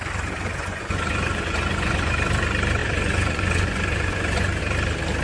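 Powertrac tractor's diesel engine running steadily, a little louder from about half a second in.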